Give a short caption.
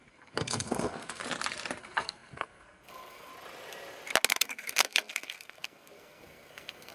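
A car tyre rolling over and crushing plastic items on asphalt.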